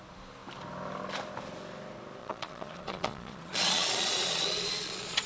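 A cordless driver with a 7 mm socket running in short spells, backing out door-panel screws, with clicks from the socket and screws in between. A louder, hissier run starts about three seconds in and stops about two seconds later.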